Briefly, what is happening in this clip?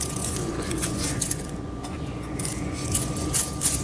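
Dry rub being sprinkled by hand from a glass bowl over raw chicken wings in a disposable aluminium foil pan: irregular light ticking and rattling in clusters.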